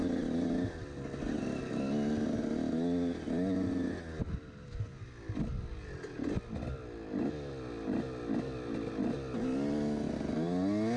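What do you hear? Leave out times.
Honda CR125 two-stroke single-cylinder dirt bike engine on the move, its pitch rising and falling over and over as the rider works the throttle and gears.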